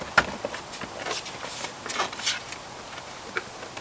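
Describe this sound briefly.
Replacement plastic windshield cowl being pressed down into its clips along the base of the windshield.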